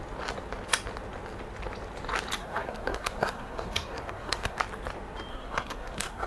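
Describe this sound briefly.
Close-miked chewing of crunchy chicken feet in sauce.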